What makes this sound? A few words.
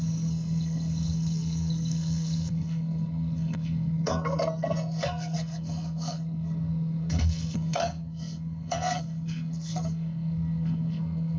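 frying pan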